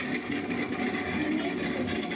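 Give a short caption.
Potter's wheel running with a steady mechanical hum, with voices talking in the background.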